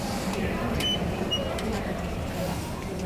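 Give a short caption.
Schindler 400A machine-room-less traction elevator car with a steady low hum.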